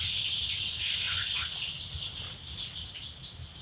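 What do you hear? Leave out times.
Thin clear plastic bag crinkling and rustling as it is handled and drawn down over a freshly grafted durian seedling to cover the graft.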